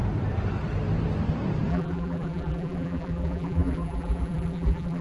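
Steady city road traffic noise, a constant rumble of passing vehicles with no single one standing out.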